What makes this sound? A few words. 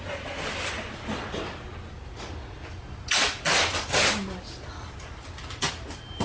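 knocks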